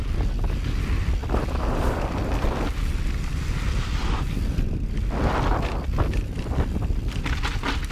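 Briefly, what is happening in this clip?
A mountain bike rides over a dirt singletrack, with a steady low wind rumble on the camera microphone.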